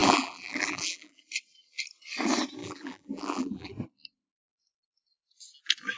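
Close-miked eating sounds: a man chewing a mouthful of chili-topped sea snail in loud, noisy bursts. They cut off about four seconds in, and near the end chopsticks click against the clay pot as the rice is stirred.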